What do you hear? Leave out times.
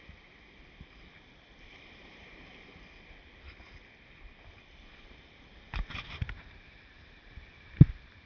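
Small waves washing onto a shingle beach, a faint steady rush.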